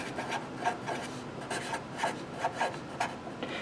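Sharpie felt-tip marker writing on paper: a run of short, faint, irregular strokes as words are written out.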